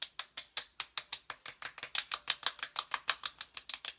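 Palms rapidly patting and slapping the skin of the face, about seven soft smacks a second, to press skincare lotion into the skin.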